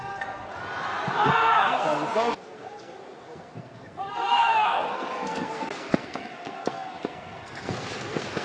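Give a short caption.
Badminton arena sound during a doubles rally: sharp racket strikes on the shuttlecock amid crowd noise.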